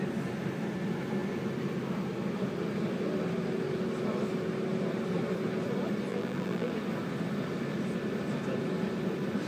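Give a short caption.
Running noise inside a JR 185 series electric train moving at a steady speed: an even rumble of wheels on rail with a constant hum holding a few steady tones.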